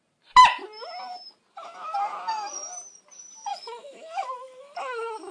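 Whippet puppies vocalizing as they play-fight and mouth each other: a sudden loud yelp about half a second in, then a rough grumbling stretch and a run of wavering whines whose pitch slides up and down.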